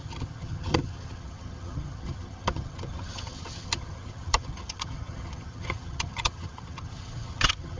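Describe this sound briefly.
A No. 2 Phillips screwdriver backing out the two small screws that hold a car's console cup holder, with scattered clicks and light metallic clinks over a steady low rumble of hands handling near the microphone.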